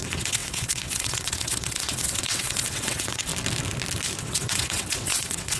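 Small wood campfire crackling, with irregular sharp pops and snaps, a few a second, over a faint hiss.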